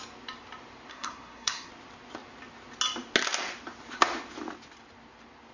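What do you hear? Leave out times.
Irregular metallic clicks and clinks of a hex key, bolts and skate frame being handled while mounting an inline skate frame with large wheels, over a faint steady hum.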